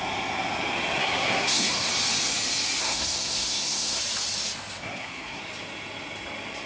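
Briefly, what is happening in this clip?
Automatic kitchen towel bundle packing machine running with a steady mechanical clatter and low hum.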